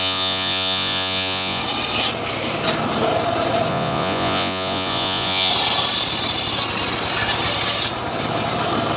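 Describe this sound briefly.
Homemade circular saw bench, driven by an engine, ripping lamtoro (leucaena) wood.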